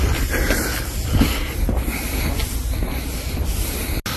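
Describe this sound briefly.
A person walking on a paved lane, with faint irregular footsteps and breathing over a low wind rumble on the microphone.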